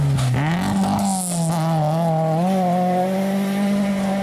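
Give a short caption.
Rally car engine sliding through a gravel corner.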